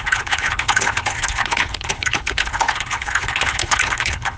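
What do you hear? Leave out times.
Many laptop keyboards typed on at once, a dense, irregular clatter of key clicks.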